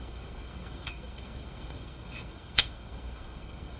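Metal box handled and slid against a height gauge's scriber on a bench: faint scraping and small metal clicks, with one sharp metallic click about three seconds in.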